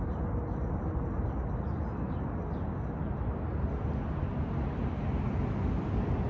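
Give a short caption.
Steady low rumble of outdoor background noise, heaviest in the bass, with no distinct events.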